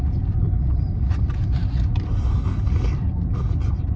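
Soft chewing of a sandwich and a few faint crinkles of its paper wrapper over a steady low rumble inside a car.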